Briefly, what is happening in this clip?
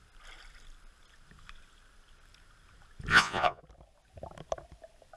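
Muffled underwater clicks and knocks from handling and loading a Bluetec Raptor 115 speargun's rubber band and line.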